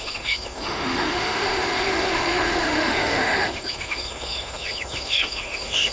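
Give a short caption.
Insects keep up a steady high chorus with a rapid even pulsing.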